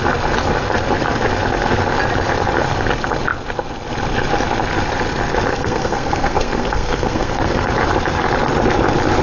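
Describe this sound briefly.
Water boiling in a stainless steel pot with a bagel poaching in it: steady bubbling with many small pops.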